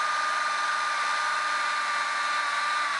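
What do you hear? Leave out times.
Stihl MSA 220 C battery chainsaw cutting through a log: a steady electric whine from motor and chain, its pitch dipping now and then as the chain bites under load.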